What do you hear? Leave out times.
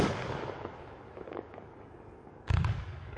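Italian aerial firework shells bursting overhead.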